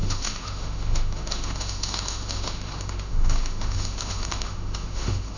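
Crinkly plastic packaging of trading cards being handled and pulled open, in short irregular crackles with a louder rustle about three seconds in.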